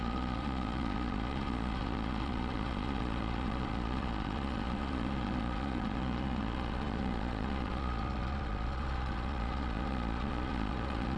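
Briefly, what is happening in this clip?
Tractor engine running steadily while it drives a hydraulic front auger boring into the soil.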